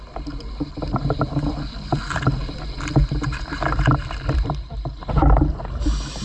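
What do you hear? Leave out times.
Scuba diver's breathing heard underwater through the regulator.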